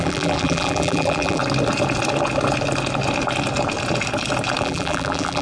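Hot water poured in a steady stream into a stainless steel pot, splashing into the water already in it; the stream thins and the sound eases near the end.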